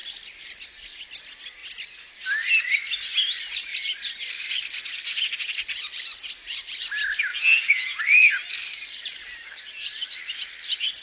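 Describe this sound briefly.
Nature ambience of insects chirping in a steady, evenly repeating high-pitched pulse, with birds calling in short rising and falling chirps over it.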